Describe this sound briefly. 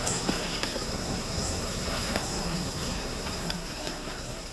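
Insects, crickets by their sound, trilling in one steady high note, with scattered footsteps and a few short chirps over it.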